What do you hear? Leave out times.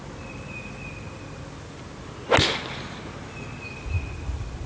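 A golf club striking the ball on a tee shot.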